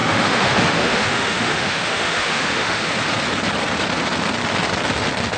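Strings of firecrackers going off at close range. The bangs come so fast that they merge into one continuous crackle at a steady level.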